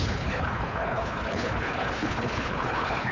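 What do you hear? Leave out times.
Ice rink ambience during a youth hockey game: spectators and players talking and calling out, with scattered knocks of sticks and puck on the ice and boards.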